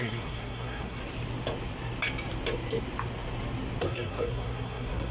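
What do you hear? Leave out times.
Wooden spoon knocking lightly against a stainless steel pot and a glass dish while pieces of pork and vegetable are ladled out, a few scattered soft clicks and clinks over a low steady hum.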